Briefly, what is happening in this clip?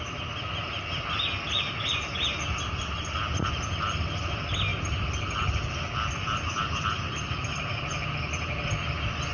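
A chorus of frogs and insects in a rice paddy.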